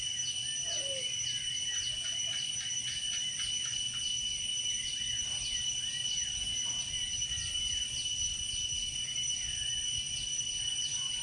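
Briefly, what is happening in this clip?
A dusk chorus of forest insects: steady, high-pitched trilling that pulses rapidly, with scattered short chirping calls.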